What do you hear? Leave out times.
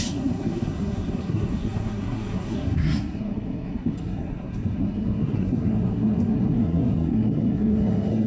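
Cabin sound of a 2019 MAN 18.310 compressed-natural-gas city bus with Voith automatic gearbox under way: a low engine and road drone with rattles and clicks from the body.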